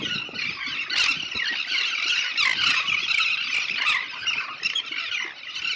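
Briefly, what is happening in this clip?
A nesting colony of elegant terns calling, many birds at once in a dense chorus.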